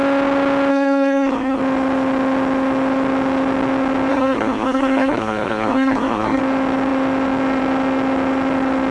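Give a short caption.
Electric motor and propeller of a small foam RC plane droning at a steady pitch over a steady hiss.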